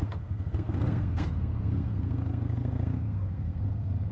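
Cruiser motorcycle engine running at low speed, a low pulsing rumble heard from the rider's seat, with two short sharp clacks about a second and a half apart near the start.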